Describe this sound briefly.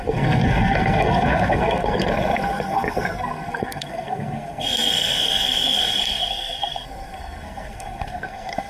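Scuba diver breathing through a regulator underwater, about three breaths: each inhale is a hiss with a thin high tone, and each exhale is a rush of bubbles.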